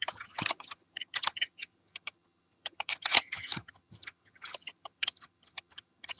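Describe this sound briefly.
Trading cards being handled and sorted by hand: irregular light clicks and snaps with a few short rustling swishes of cards sliding against each other.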